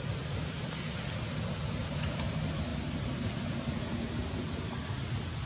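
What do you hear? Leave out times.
Steady, high-pitched insect chorus, a continuous drone of several tones, with a low rumble underneath.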